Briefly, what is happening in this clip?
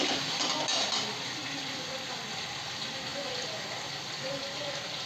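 Onion masala and chopped tomatoes frying in a metal kadhai.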